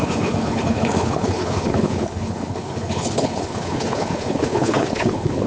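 Steady low hum of a fishing boat's engine, with wind on the microphone and a few faint clicks about halfway through and near the end.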